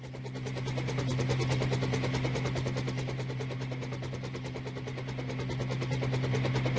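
Double Horse 9053 coaxial R/C helicopter's electric motors and rotor blades spinning up over the first second or so, then running steadily with a fast, even chopping buzz over a constant hum.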